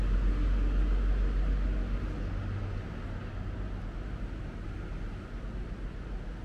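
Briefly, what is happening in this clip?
City street traffic noise.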